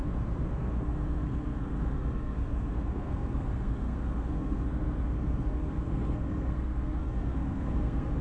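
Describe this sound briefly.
A car cruising at steady speed on a paved road: an even drone of engine and tyre noise with a faint steady hum, unchanging throughout.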